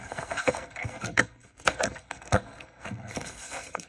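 Small craft-supply packets being handled on a desk: light rustling with a scatter of sharp clicks and taps.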